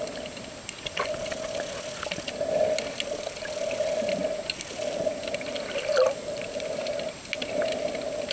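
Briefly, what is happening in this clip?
Underwater sound picked up by the camera.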